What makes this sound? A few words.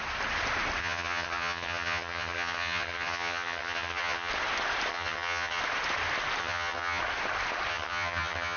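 audience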